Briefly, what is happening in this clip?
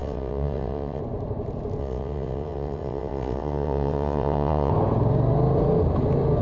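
Yamaha XSR700 parallel-twin engine running as the bike rides off, heard from the bike with road and wind noise.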